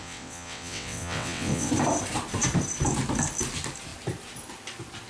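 A kelpie and a puppy at play: short whining dog sounds and scuffles, with a cluster of louder sounds about one and a half to three seconds in.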